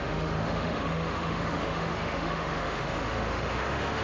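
Diesel engines idling: a steady low hum from the pickup truck and farm tractor, whose pitch shifts slightly near the end.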